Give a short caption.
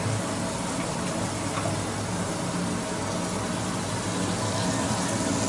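Kitchen faucet running steadily into a stainless-steel sink.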